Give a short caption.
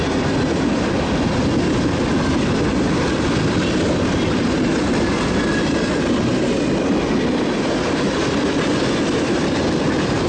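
Freight cars of a Norfolk Southern train rolling past at a grade crossing: a loud, steady rumble of steel wheels on rail that does not let up.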